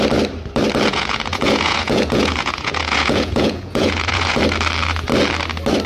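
Fireworks display: a rapid run of bangs from bursting aerial shells, coming two or three a second, with a steady low hum underneath.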